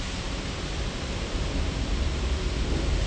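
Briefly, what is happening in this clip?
Steady rushing workshop background noise.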